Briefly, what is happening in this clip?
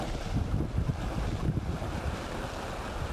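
Wind buffeting the microphone over the rush of waves and water along the hull of a Grampian 30 sailboat under sail.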